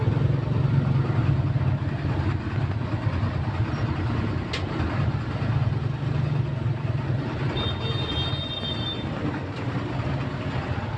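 Lorry and motorbike engines idling at close range in stopped traffic, a steady low engine rumble. A brief high-pitched tone sounds about seven and a half seconds in.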